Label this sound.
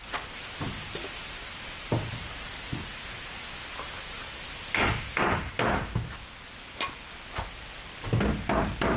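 hammer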